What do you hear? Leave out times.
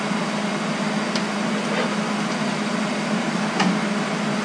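A steady low machine hum in a workshop, with a few sharp metal clicks and clinks from handling exhaust pipe and tools.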